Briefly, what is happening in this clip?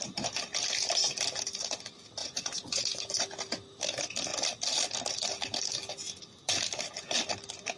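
Foil trading-card pack crinkling and tearing as it is handled and opened by hand: repeated bursts of rustling, with small clicks and taps in between.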